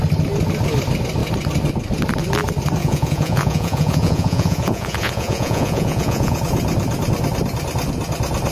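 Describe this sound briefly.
Royal Enfield Bullet single-cylinder motorcycle engines running steadily as the bikes ride along, a continuous low engine rumble.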